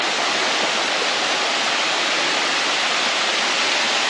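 Rushing water of a mountain stream or small cascade: a steady, even rush.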